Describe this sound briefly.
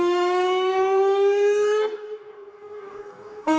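Pole-mounted outdoor warning siren sounding its weekly test.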